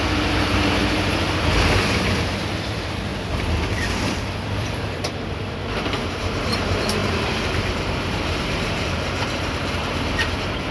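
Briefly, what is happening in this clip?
Ashok Leyland bus engine running steadily at road speed, heard from inside the cabin, with a low drone and road noise. Horns sound over it.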